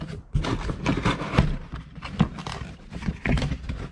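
Cardboard shipping box being handled: rustling and scraping of the cardboard flaps, with a string of irregular knocks and thumps as the metal scarifier cartridge inside is shifted.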